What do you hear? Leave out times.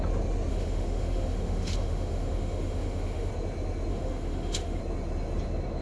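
Steady low rumble of a standing locomotive under a faint steady whine, with scattered metallic clicks from the coupling gear being handled.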